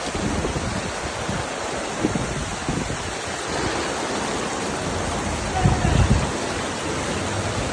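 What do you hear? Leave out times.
Heavy rain falling on a flooded street, a steady, dense hiss.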